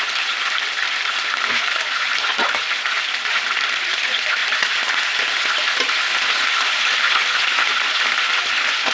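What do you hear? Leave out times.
Squid pieces frying in hot oil in a pan: a steady sizzle with scattered small pops.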